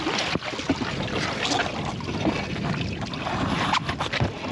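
Water splashing and running off a heavy cast-iron sewer grate as it is hauled up out of the water on a magnet line, with scattered sharp knocks and scrapes of metal, the clearest about half a second in and near four seconds.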